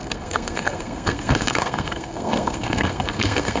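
Foil-lined snack packet crinkling as a hand rummages inside it: irregular sharp crackles and rustles.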